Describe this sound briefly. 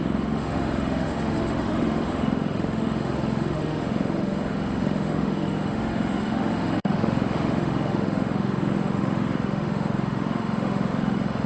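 AgustaWestland AW159 Wildcat helicopter running on the ground with its rotors turning: a steady, high turbine whine from its twin turboshaft engines over the low drone of the rotor.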